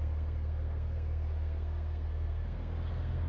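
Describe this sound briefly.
A heavy semi tractor's diesel engine runs with a steady low rumble as the truck pulls away.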